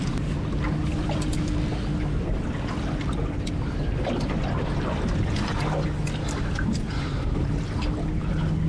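Wind on the microphone and water around a small fishing boat, with a steady low hum underneath. Scattered knocks and clicks from handling on the deck as a freshly landed jewfish is unhooked with pliers.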